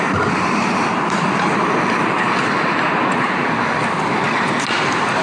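Scooter wheels rolling over a concrete skatepark, a steady rolling noise with a few sharp clacks: one less than a second in, one just over a second in, and one near five seconds.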